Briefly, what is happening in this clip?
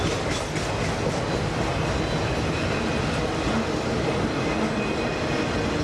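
Autorack freight cars rolling past: a steady, loud rumble of steel wheels on the rails.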